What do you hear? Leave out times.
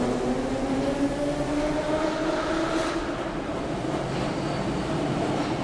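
Moscow Metro train pulling out of the station.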